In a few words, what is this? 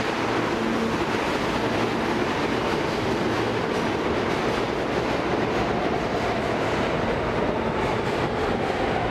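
subway train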